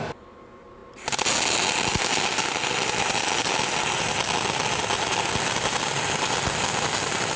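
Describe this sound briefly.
MIG welding arc from an ESAB EM 235ic welder on 3/8-inch steel plate, running 0.035 solid wire with pure argon shielding gas at 30 volts.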